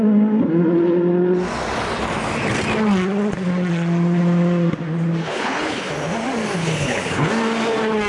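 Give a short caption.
Rally cars at full speed on gravel stages, engines revving high and dropping sharply with each gear change, over and over. Several passes are cut together one after another.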